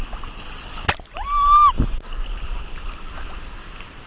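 Wave-pool water sloshing and splashing against a waterproof camera held at the surface, with sharp splashes about a second in and again at two seconds. Between them comes a brief, steady high-pitched sound.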